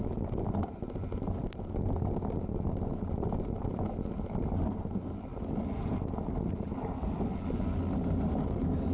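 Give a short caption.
Mountain bike riding fast over a dirt trail: a continuous rumble of tyres and wind buffeting a bike-mounted camera's microphone, with frequent sharp clicks and knocks as the bike and camera mount rattle over bumps.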